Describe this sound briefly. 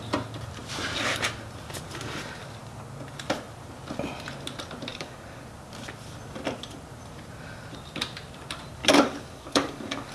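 Ratchet wrench clicking in short runs, with scattered metal clinks, as the clutch cover bolts are tightened down over a freshly sealed gasket. A low steady hum runs underneath.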